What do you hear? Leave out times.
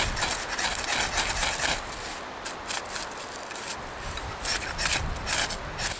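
Ferrocerium rod being struck with a scraper: a series of sharp, quick scraping strokes throwing sparks onto birch-bark tinder to light a fire.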